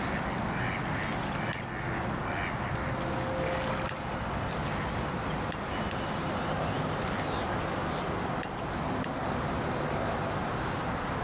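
Steady outdoor wind-and-water noise beside a pond, with faint waterfowl calls in the first couple of seconds and several sharp clicks scattered through it.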